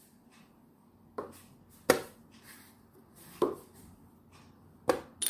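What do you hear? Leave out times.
Five sharp knocks at uneven gaps.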